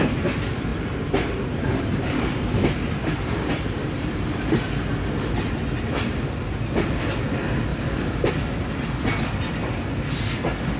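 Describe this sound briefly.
Passenger train running along the track, heard from inside the coach: a steady low rumble of wheels on rail with irregular clicks and knocks.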